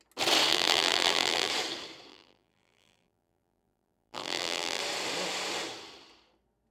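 Countertop blender running in two bursts of about two seconds each, blending a shake of milk, protein powder and peanut butter; each burst starts suddenly and winds down as the motor stops.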